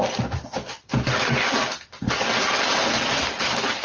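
Packing material crinkling and rustling as it is handled and pulled from a shipping box, with two short pauses about one and two seconds in.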